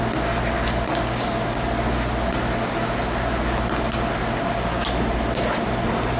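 Stylus pen tapping and sliding on a Lenovo ThinkPad X201 Tablet's screen during handwriting: faint, scattered ticks and taps.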